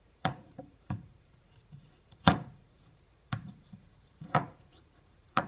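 Sharp knocks and clicks from a hand handling a small plastic SJ1000 action camera on a wooden tabletop, about one a second, with a few fainter ticks between. The loudest comes about two seconds in.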